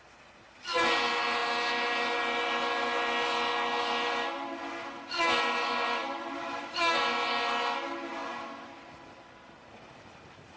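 The ship's horn on the lake freighter CSL Assiniboine sounds one long blast and then two short ones. Each is a loud, steady, deep tone rich in overtones, and the last one dies away slowly.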